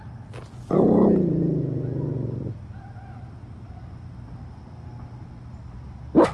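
Miniature poodle howling: one howl of about two seconds that starts high and drops in pitch, with faint howls of other dogs behind it. Then one short, sharp bark near the end.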